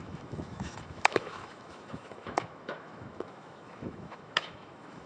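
Sharp knocks from a softball fielding drill: a softball hit off a bat and slapping into leather gloves. The loudest crack comes about a second in, with further pops about a second or more apart.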